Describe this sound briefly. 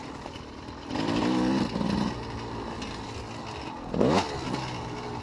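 Enduro dirt bike engine heard close from on board, revving up and down again and again under hard acceleration and backing off through corners.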